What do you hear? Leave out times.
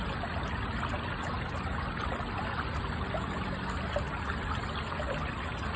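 Stream water trickling and running steadily, with no change from start to end.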